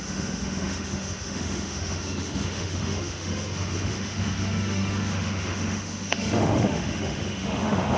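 A small boat's engine running at a steady speed while under way, a constant low drone. About six and a half seconds in, a louder rushing noise joins it.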